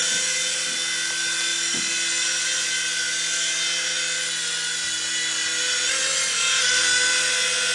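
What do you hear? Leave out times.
Jamara EC135 DRF, a small electric coaxial RC toy helicopter, in flight: the high-pitched whine of its little electric motors and the whir of its rotors, the pitch drifting up and down with the throttle.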